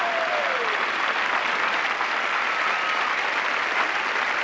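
A large audience applauding steadily, welcoming a performer who has just been introduced.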